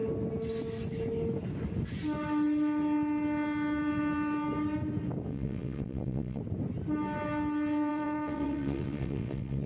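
A train horn blows two long steady blasts, the first about three seconds and the second about two. Underneath is the constant running rumble of an electric MEMU train heard from aboard.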